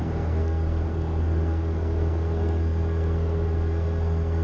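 Cessna 172's piston engine and propeller running steadily at full takeoff power as the plane rotates and lifts off, heard as a steady drone inside the cabin.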